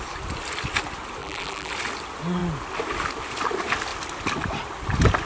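Shallow river water splashing and running over stones as a person wades and rummages with her hands among the rocks, with scattered small knocks and splashes. A brief low tone sounds about halfway through.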